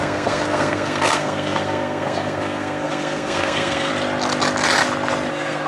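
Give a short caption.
Steady hum of an aquarium pump with water bubbling from an air stone, and a few brief rustles and scrapes of a nylon rain jacket being fastened and adjusted.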